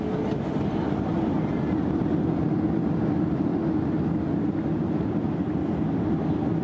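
Cabin noise of a Boeing 767-300 rolling out on the runway after touchdown, spoilers raised: a steady rush of engine and airflow noise with a low steady hum under it.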